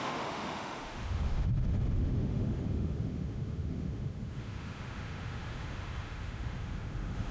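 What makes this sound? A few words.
volcano eruption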